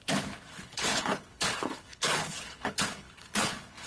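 A long-handled tool's metal blade scraping and chopping through stiff, dry concrete in a steel wheelbarrow, in about seven rhythmic strokes. Sand has just been mixed in, making the mix stiffer.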